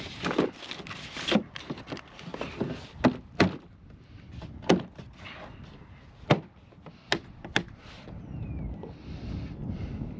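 Chainsaw storage box being handled and shut: a run of sharp clicks and knocks, the loudest about 3.1, 4.5 and 6.5 to 7.5 seconds in, then a steadier low noise near the end.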